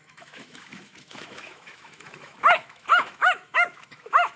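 A dog barking in play: five sharp, high-pitched barks in quick succession starting about two and a half seconds in.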